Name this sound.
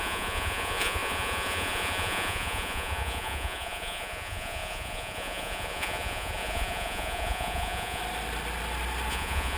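go-kart engine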